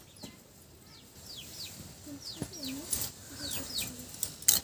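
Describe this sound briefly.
Chickens: chicks peeping in short, high, falling peeps repeated all through, with a few low hen clucks.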